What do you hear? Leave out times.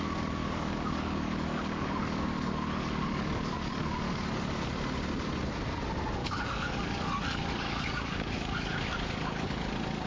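Racing kart engines running hard through a race heat. The engine note sags and climbs slowly as the karts brake and accelerate, over a steady rush of noise.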